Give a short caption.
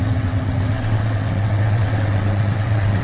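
Heavy engine of a giant home-built scrap-metal motorcycle running steadily with a low, even drone.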